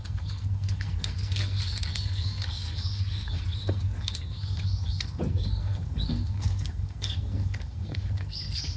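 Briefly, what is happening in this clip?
Small birds chirping in quick runs of short notes, in several spells, with the soft clicks of a cat eating from a bowl and a steady low hum underneath.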